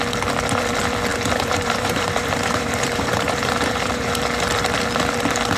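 Steady low background hum with a faint constant tone, unchanging throughout.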